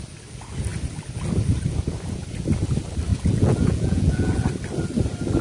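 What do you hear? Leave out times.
Wind buffeting the microphone in gusts.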